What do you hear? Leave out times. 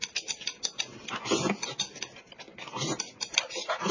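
Close-miked eating sounds: irregular chewing and mouth smacks, with clinks of chopsticks or cutlery against dishes.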